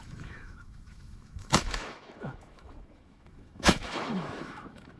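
Shotgun fired twice at flying ducks: two sharp blasts about two seconds apart, the second with a longer fading echo.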